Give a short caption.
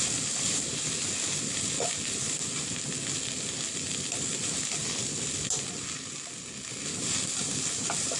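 Sliced shiitake mushrooms and julienned carrots sizzling steadily in a nonstick wok while a wooden spatula stirs and turns them, with occasional sharp taps and scrapes of the spatula against the pan.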